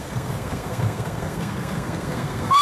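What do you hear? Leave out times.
A narrow-gauge steam train running past on the track.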